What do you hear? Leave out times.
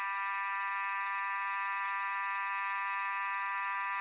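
Federal Signal Vibratone 450D fire alarm horn with the Series D1 mechanism, sounding continuously: a loud, steady buzzing horn tone, made by a circuit board pulsing the electromagnet that vibrates the diaphragm.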